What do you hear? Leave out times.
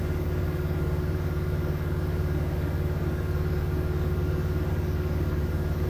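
Robin DR400's piston engine and propeller droning steadily in cruise flight, heard from inside the cabin.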